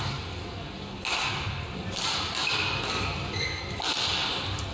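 Badminton rally: rackets striking a feathered shuttlecock, from the serve through about five sharp hits roughly a second apart, in a large sports hall.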